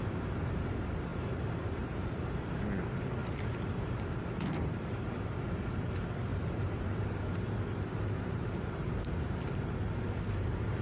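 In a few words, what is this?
car engine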